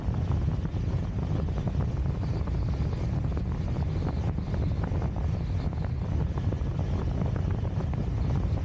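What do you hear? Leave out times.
Steady wind noise from the airflow of a fast speedflying glide buffeting the camera's microphone, mostly a low rumble.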